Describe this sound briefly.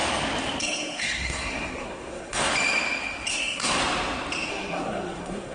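Badminton rally.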